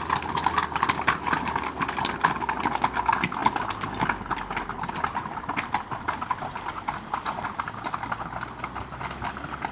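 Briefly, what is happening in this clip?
Several horses' hooves clip-clopping at a walk on cobblestones, with many overlapping hoof strikes that grow fainter as the horses move away.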